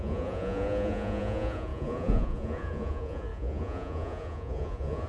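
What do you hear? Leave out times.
A brush cutter's small engine runs in the background.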